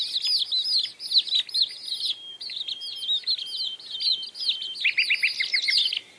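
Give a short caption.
A brood of young chicks peeping continuously, many short, high, downward-sliding peeps overlapping in a dense chorus.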